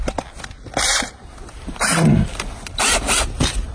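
Short bursts of harsh scraping and grinding, three times with the last the strongest, as the auger bit of a cordless drill bores into the dirt.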